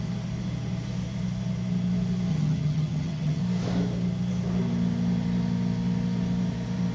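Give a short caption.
Electric potter's wheel motor humming steadily while a large clay jar is shaped on it.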